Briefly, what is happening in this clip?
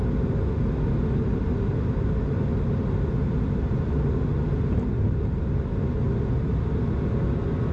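Steady cabin noise of an Airbus A220 in flight: an even, unbroken rumble of airflow and its Pratt & Whitney PW1500G geared turbofan engines, with a faint steady hum.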